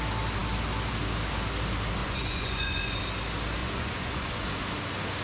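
Morbidelli P200 CNC woodworking machining centre running, giving a loud, steady mechanical noise with a low hum, and a brief higher whine about two and a half seconds in.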